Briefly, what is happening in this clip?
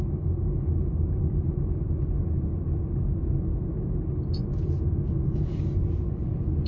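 Steady low rumble of a car driving along a paved road, engine and tyre noise, with a few faint clicks.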